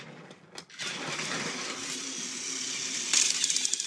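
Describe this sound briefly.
Battery-powered toy train engines running on plastic track.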